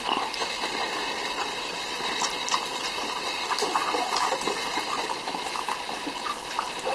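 Schnauzer mother and puppies lapping and eating from a shared dish of soft food: faint, irregular wet slurps and small clicks.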